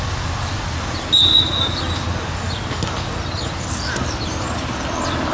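Referee's pea whistle blown once for the kick-off, one short shrill blast about a second in. A single sharp knock of the ball being kicked follows about two and a half seconds in, over a steady low outdoor rumble.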